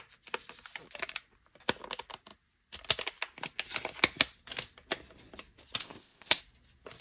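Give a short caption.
Plastic packaging of a culture syringe being crinkled and tugged by nitrile-gloved hands trying to tear it open, without getting it open. Irregular rustling with sharp crackles and short pauses.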